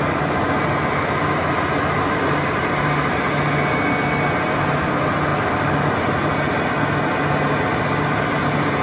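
Caterpillar D7G crawler bulldozer's diesel engine running steadily, with a regular low pulsing in its note.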